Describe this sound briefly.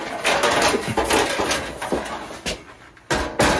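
Sheet-metal electrical service panel cover being handled and set back in place: irregular knocks, scrapes and rattles, with a few sharper strikes.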